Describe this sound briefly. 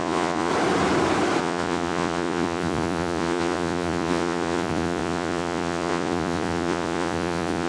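Steady rushing of river water pouring over a weir, an even unbroken roar.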